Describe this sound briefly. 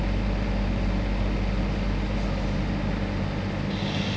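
Steady low background hum with a few constant tones: room tone of a home recording, such as a computer's fan or electrical hum picked up by the microphone.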